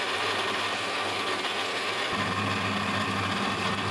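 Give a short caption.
Electric blender running steadily, grinding soaked dried plums, tamarind and dried apricots with water into a thick pulp.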